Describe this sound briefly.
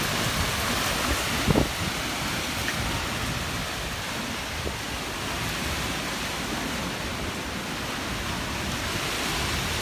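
Heavy storm rain and wind, a loud steady hiss.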